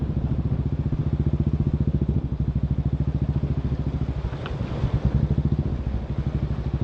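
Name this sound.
motorcycle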